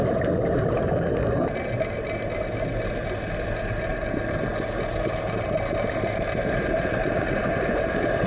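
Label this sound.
scuba regulator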